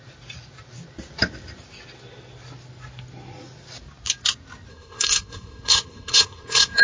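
Socket wrench ratcheting in short strokes on a heater-hose fitting: a run of sharp clicks about two a second starts a little past halfway. Near the end comes a single sharp, ringing metal clink, the loudest sound.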